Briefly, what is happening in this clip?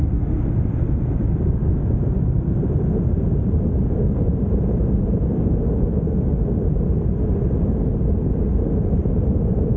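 Ducati Multistrada motorcycle cruising at a steady speed: engine and wind noise blend into a steady low rumble.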